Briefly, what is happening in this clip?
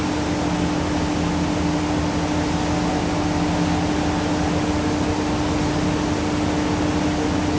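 Steady low hum over a constant hiss.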